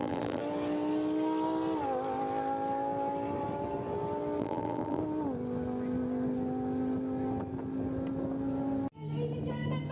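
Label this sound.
car engine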